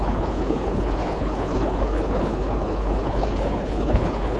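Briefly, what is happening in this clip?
Shallow river water running over rocks: a steady rush with no breaks.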